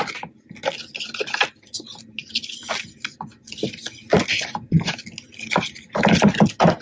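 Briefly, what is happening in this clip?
Paper and stiff cardboard being handled.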